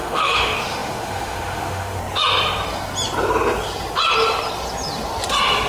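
Cheetah chirping: four short, high calls, one every second and a half to two seconds.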